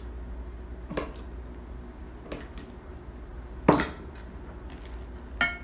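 A metal bottle opener clicking against the crown cap of a glass soda bottle. The loudest sharp click, about three and a half seconds in, is the cap being prised off. Near the end come two ringing glass clinks as the bottle is tipped over a drinking glass.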